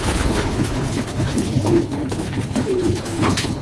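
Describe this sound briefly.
Young racing pigeons cooing continuously inside a small loft, with occasional short sharp flutters of wings.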